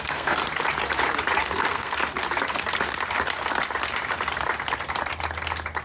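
Crowd applauding: dense, irregular clapping that thins out toward the end.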